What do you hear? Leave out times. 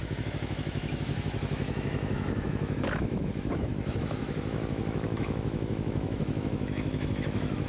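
Motorcycle engine running while riding over loose volcanic sand, its revs rising and falling repeatedly.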